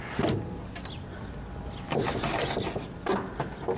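Raw whole chicken being handled on a wooden cutting board: a few wet slaps and knocks. The strongest comes about half a second in, followed by a cluster of them midway and a couple more near the end.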